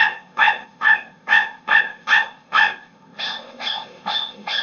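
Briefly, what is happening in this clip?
Small dog barking at a hamster toy.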